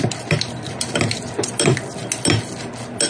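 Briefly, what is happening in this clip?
Metal spoon and chopsticks clicking and scraping against a glass bowl as noodles are tossed in sauce.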